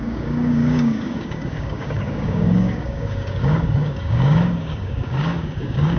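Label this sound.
buggy engine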